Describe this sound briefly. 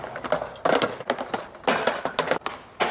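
Skateboard in use: a rapid, irregular string of sharp clacks and knocks as the deck, wheels and trucks hit the pavement and a metal stair handrail, with rolling noise between the hits.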